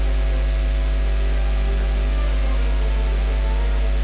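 Steady electrical mains hum with a ladder of overtones, unchanging throughout; no stirring or sizzling stands out above it.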